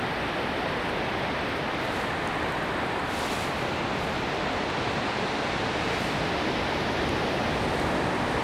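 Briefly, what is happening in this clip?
Steady wash of surf breaking on a beach, swelling and easing gently in level.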